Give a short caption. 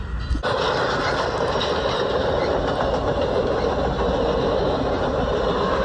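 Train running on the rails, a steady rumble with faint clicking from the track.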